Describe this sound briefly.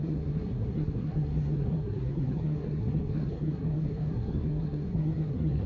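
Steady jet cabin rumble of an Airbus A320-232, its IAE V2500 engines running at a constant setting, heard from inside the passenger cabin. A low, even hum sits under the rumble, with no change in pitch.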